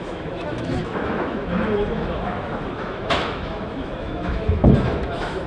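Hall noise of an indoor bouldering gym with faint background voices, a sharp slap a little before three and a half seconds in, and a heavy thud near the end, as a climber's body and feet hit the wall while he catches the holds.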